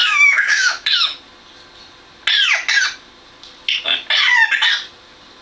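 African grey parrot calling in three bursts of high, wavering sounds: one at the start, a short one about two and a half seconds in, and a longer one from about four to five seconds.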